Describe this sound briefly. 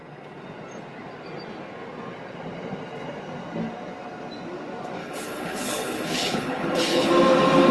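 Amtrak Keystone passenger train of Amfleet coaches passing close by: steel wheels rolling on the rail, growing steadily louder as the electric locomotive draws near.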